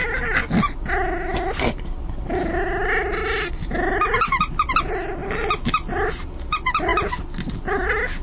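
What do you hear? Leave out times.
A five-week-old puppy growling over and over as it bites and tugs at a stuffed toy.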